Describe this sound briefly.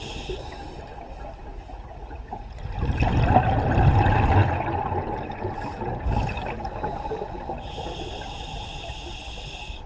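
Scuba diver breathing underwater through a regulator.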